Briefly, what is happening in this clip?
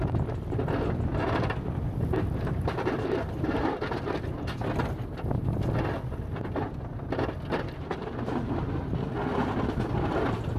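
Snow plow truck driving through snow, with steady engine and tyre noise, wind on the microphone, and frequent irregular knocks.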